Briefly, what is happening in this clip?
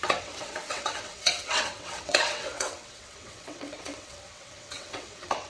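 Metal ladle scraping and knocking against the inside of an aluminium pressure cooker as a thick onion-tomato masala is stirred and fried, with a faint sizzle underneath.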